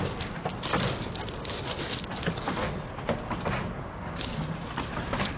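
Footsteps crunching on gravel track ballast, an irregular run of sharp crunches, over a low rumble from the passenger cars rolling away on the narrow-gauge track.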